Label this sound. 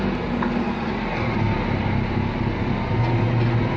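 snowblower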